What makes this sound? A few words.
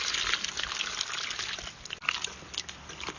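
pouring water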